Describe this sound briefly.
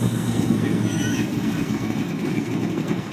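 1965 Ford Mustang drag car's big-block V8 idling with a steady low rumble.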